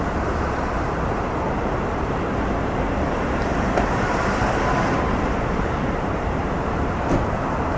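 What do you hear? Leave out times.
Steady outdoor street ambience with a distant traffic hum.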